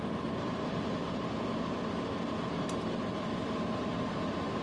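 Steady hum of a Dell PowerEdge R710 rack server's cooling fans running, with a faint tone through it and a single faint tick about three seconds in.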